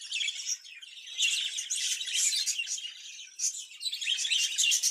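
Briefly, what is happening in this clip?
A flock of caged budgerigars chattering and chirping continuously.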